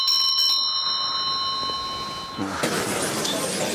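A bell rung rapidly for about the first second, then ringing out and fading, signalling an interval being announced. About two and a half seconds in, a murmur of voices starts.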